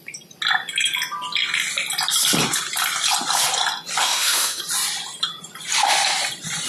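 A thin stream of liquid from a solenoid valve's outlet tube trickling and splashing unevenly into a stainless steel cup as the cup is filled. There is one low knock about two and a half seconds in.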